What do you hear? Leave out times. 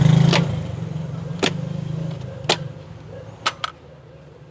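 A motor vehicle engine running.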